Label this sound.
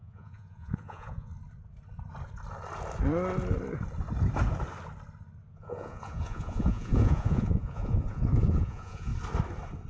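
wading water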